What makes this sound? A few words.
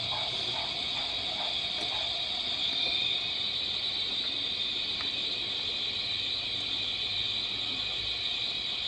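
model steam locomotive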